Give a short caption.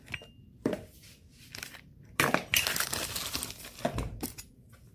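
Kitchen handling sounds.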